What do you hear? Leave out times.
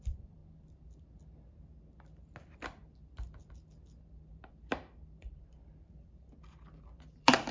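Kitchen handling noises.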